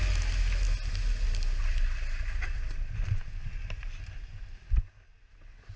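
Go-kart engine and wind rumbling on the kart-mounted camera's microphone over a wet track, fading as the kart slows. Near the end two heavy thumps about a second apart, knocks on the camera as it is moved.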